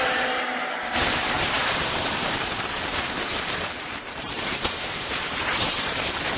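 Meat sizzling on the hot grate of a gas grill, a steady hiss that jumps up suddenly about a second in as the meat is laid down. Before that there is a fainter hiss with a few falling whistle-like tones, and there is a sharp click about four and a half seconds in.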